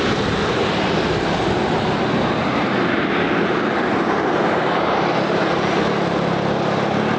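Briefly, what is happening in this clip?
Continuous jet airliner and airport noise.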